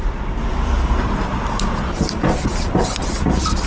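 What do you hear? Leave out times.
Parts of a RockShox Monarch XX rear bicycle shock being handled and fitted back together by hand.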